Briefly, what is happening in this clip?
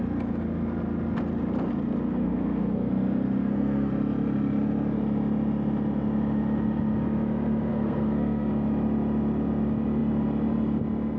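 Snowmobile engine running steadily under way.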